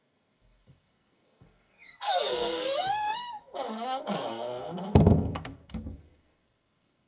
Soundscapes > Indoors
Creaking wooden door v06
Creaking wooden room door closes
Wooden, Door, Room